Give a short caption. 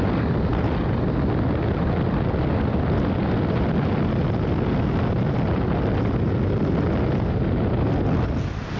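Steady loud rush of airflow and propeller-engine noise from a single-engine high-wing plane in flight, heard through its open jump door, with wind buffeting the microphone.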